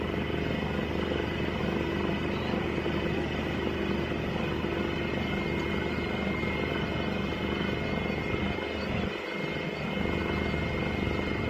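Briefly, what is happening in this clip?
Truck-mounted borewell drilling rig running hard: a steady engine and compressor drone with a high whine, while air-blown water and rock cuttings gush out of the bore.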